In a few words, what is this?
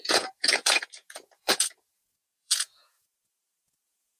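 handling clicks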